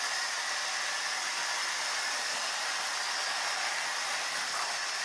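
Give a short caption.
Model railway trains running round the layout.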